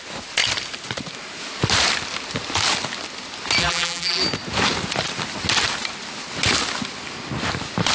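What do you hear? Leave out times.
Hatchet chopping the branches off a felled conifer log.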